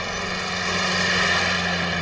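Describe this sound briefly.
Sports car engine running hard at speed, its pitch climbing and dropping several times as it accelerates and shifts.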